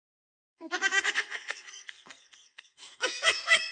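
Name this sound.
laughter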